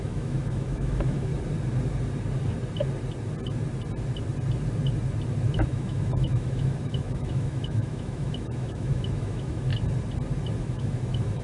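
Car engine and road rumble heard from inside the cabin, with a turn signal ticking about three times a second from about two and a half seconds in as the car turns at a junction.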